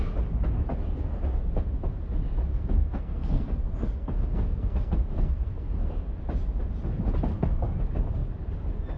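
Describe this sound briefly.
Train wheels clacking over the rail joints as the train runs, over a steady low rumble.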